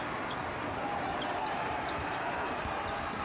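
Live basketball game sound: a ball bouncing on a hardwood court amid steady arena and court noise, with faint scattered thuds and ticks.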